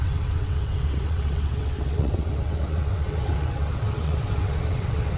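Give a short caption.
Supercharged V8 of a Chevy C10 short bed: a steady low rumble heard inside the cab while cruising.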